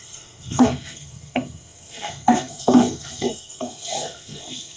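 Wooden spatula stirring and tossing noodles in a metal kadai, giving irregular knocks and scrapes against the pan.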